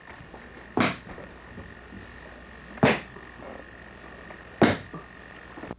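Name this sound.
footsteps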